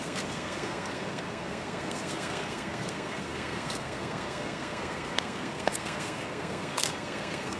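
Elastic elbow wrap being wound tightly around an arm: a few faint, light clicks and rustles over a steady background hiss.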